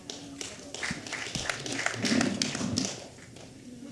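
Brief scattered applause from an audience: a few people clapping unevenly. It builds over the first two seconds and dies away after about three.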